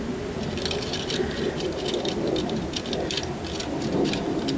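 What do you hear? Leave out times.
Chicken wire being bent around a terracotta pot and pressed down by hand: irregular light clicks and scratchy rattles of the wire mesh.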